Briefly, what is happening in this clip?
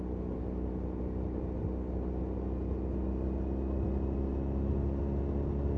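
Benelli 502C's parallel-twin engine through its stock exhaust, heard from the rider's seat on the move.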